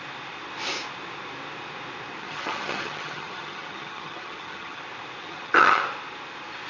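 A quiet room with a low steady hum, broken about five and a half seconds in by a sudden loud noise that fades within half a second, then a few short sharp sounds near the end.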